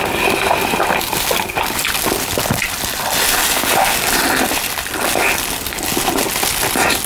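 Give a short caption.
Close-up chewing and wet mouth clicks from eating sauce-glazed fried chicken drumsticks, with the crinkle of a plastic food glove handling the sticky pieces.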